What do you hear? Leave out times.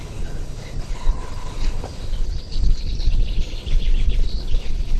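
Outdoor ambience: a low, gusty rumble of wind on the microphone, with small birds chirping on and off.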